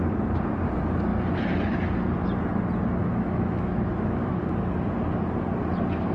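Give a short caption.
Steady drone of a RORO cargo ship's diesel engine underway.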